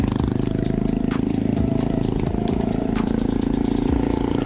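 Small motorcycle engine running close by as the bike passes and pulls away up the hill, a steady low drone with a few sharp clicks over it.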